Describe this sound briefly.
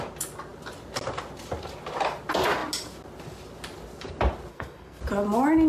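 A few scattered knocks and clicks in a small room.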